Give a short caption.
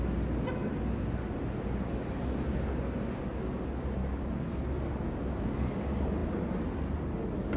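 City street traffic noise: cars and taxis running along the road, a steady rumble of engines and tyres.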